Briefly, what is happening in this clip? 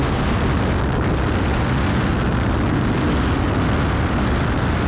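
Beechcraft Bonanza B35's flat-six engine and propeller running steadily in flight, heavily mixed with wind rushing over an outside-mounted camera.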